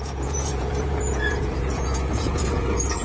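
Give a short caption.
Crawler bulldozer's diesel engine working under load.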